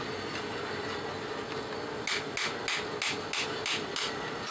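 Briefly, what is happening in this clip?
Hammer striking a metal pipe casting flask to break out the plaster investment.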